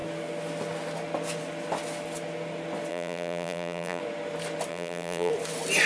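Scattered light metallic clicks of hand tools and a bolt being worked under a truck's front axle, over a steady hum. There is a short, louder scrape near the end.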